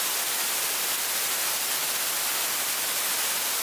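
Steady, even hiss of static with no speech in it: the sermon's audio has dropped out to noise, a fault in the microphone or sound feed.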